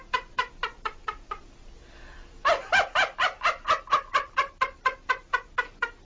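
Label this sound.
laughter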